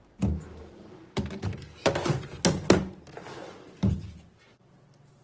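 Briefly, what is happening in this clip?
A dresser drawer being handled, with a tablet put inside: a run of knocks and thuds as it slides and is pushed shut.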